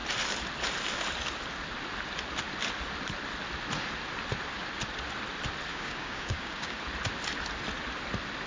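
Knife blade jabbing and scraping into dry soil and leaf litter, sharp irregular clicks and crunches every half second to a second over a steady background hiss.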